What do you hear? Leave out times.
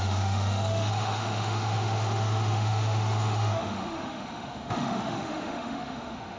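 Heavy diesel engines under a tow: a steady idle.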